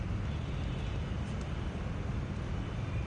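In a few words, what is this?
wind noise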